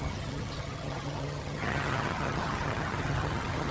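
Wind buffeting the microphone: a steady low rumble that grows gustier about halfway through.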